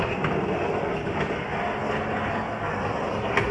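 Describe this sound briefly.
Model steam tram running along the track, its small electric motor and gearing whirring steadily, with a few clicks as the wheels cross rail joints and points.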